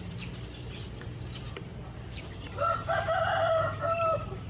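A rooster crowing once, starting about three seconds in and lasting about a second and a half.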